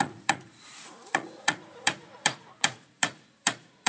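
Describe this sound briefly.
Hammer tapping fasteners to fix half-inch wire mesh to a wooden frame.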